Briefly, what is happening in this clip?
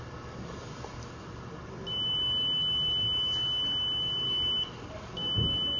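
Theralase single laser probe's acupoint-locator beep: a steady high-pitched tone that sounds while the probe tip rests on an acupuncture point, showing the point has been found.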